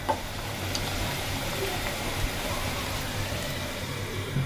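Duck curry simmering in a pot: a steady bubbling hiss, with a couple of sharp spoon clinks against the pot in the first second.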